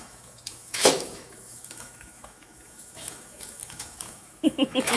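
Plastic wrapping on a many-times-wrapped present crinkling and clicking as it is handled and pulled at, with a loud crackle about a second in. A short burst of voice comes near the end.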